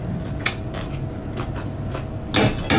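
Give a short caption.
A metal fork clinking and scraping against a ceramic plate of stir-fried noodles, in scattered sharp clicks.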